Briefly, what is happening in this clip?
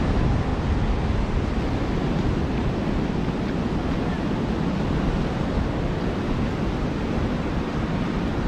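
Sea surf washing steadily onto a sandy beach, with wind rumbling on the microphone and a few faint voices now and then.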